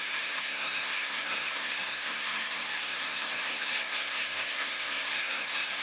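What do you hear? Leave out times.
Cordless drill running steadily, spinning an adjustable rigid cylinder hone whose oiled stones grind against the bore of a hydraulic cylinder tube with an even hiss. The hone is worked in and out to true the bore after welding has distorted it out of round.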